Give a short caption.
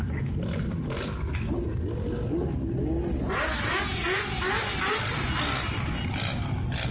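A procession of motorcycles, mostly sport bikes with some cruisers, riding past at low speed: many engines running together.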